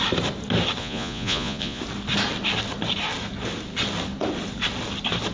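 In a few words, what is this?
chicken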